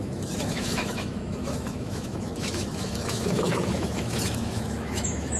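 Fresh grass stalks rustling and ticking as they are pushed into a wooden rabbit hutch. Near the end come five short, high chirps in quick succession.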